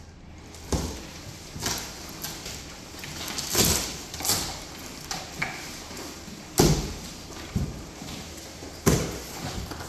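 Unpacking a large cardboard box: plastic wrap rustling and cardboard being handled, with a sharp crackle or knock every second or two, the loudest about two thirds of the way in.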